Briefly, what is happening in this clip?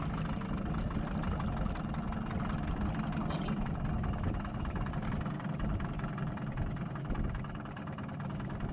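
A boat's outboard motor idling steadily, a low, even drone.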